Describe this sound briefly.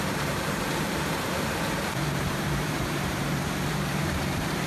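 Fruit packing-line machinery running: a steady mechanical whir of the conveyor and sizer.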